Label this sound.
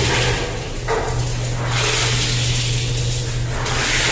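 water splashing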